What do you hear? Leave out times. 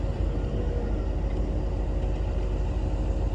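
A heavy vehicle's engine running steadily, a continuous low rumble.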